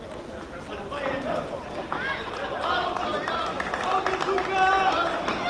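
Voices calling out and shouting in a boxing hall crowd during a bout, over the steady background noise of the audience. The shouting grows louder toward the end.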